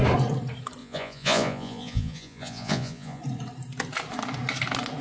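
Plastic MRE cheese spread pouch being handled and worked at to open it: faint scattered crinkles and a few sharp clicks, with a small cluster of rustles near the end.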